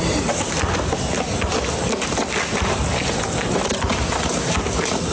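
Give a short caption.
Basketball bouncing and feet scuffing on a dirt-and-gravel court: sharp knocks at irregular intervals over a steady low rumble.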